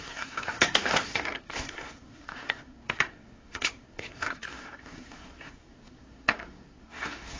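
Hands rummaging through a Monopoly game box: paper play money rustling and small metal game tokens clicking against each other, in irregular bursts of clicks and rustles.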